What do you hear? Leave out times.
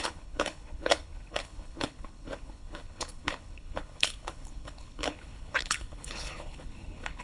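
Close-up eating sounds of rice and chicken eaten by hand.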